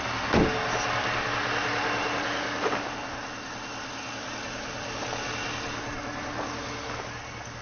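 A pickup truck door shuts with one sharp thump just under half a second in. Underneath, the truck's engine, fitted with a MagnaFlow muffler, idles in a steady low hum.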